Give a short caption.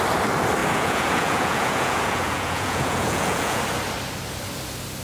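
Sea water at a shore.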